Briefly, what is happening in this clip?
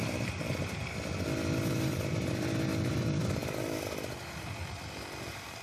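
Beta Xtrainer 300 two-stroke dirt bike engine pulling away hard.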